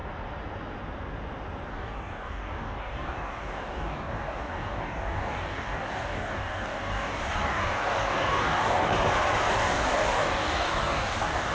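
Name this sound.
road traffic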